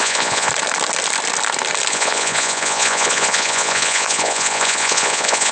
Soundscapes > Nature
Strong Brunz Stream Waterfall
creek, river, stream, Water, waterstream